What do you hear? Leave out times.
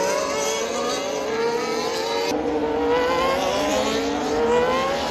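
Formula 1 cars' turbocharged V6 engines racing through the corners, several overlapping engine notes rising and falling in pitch as cars accelerate and pass in a stream.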